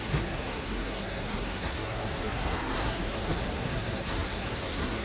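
Steady rushing hiss of a gelcoat spray gun laying colour into a boat hull mold, over the spray booth's air handling.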